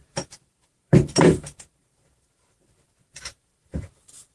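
Hands handling a plastic extruder assembly and small metal parts and tools on a workbench: scattered clicks and knocks, loudest in a short cluster about a second in.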